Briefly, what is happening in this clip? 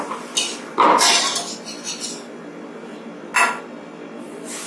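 Steel ladle clinking against iron kadais as hot ghee is scooped from one pan and poured into besan batter in the other, with short hissing sizzles as the hot ghee goes in. A series of sharp clinks.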